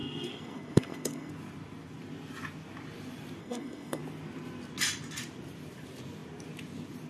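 Small parts and a circuit board being handled on a rubber work mat: scattered light clicks and taps, the sharpest half a second in, and a brief scrape about four and a half seconds in, over a low steady hum.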